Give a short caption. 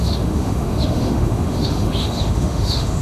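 Small birds chirping.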